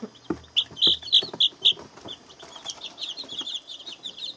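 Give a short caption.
A brooder full of week-old chicks (barred rocks, silver laced wyandottes, blue copper marans and ISA reds) peeping continuously in quick, high chirps.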